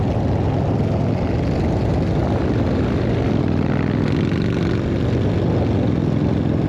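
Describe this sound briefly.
Harley-Davidson V-twin motorcycle engine running steadily while riding, a continuous low drone.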